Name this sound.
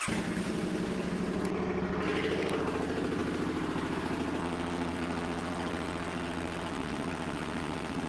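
motorcycle engine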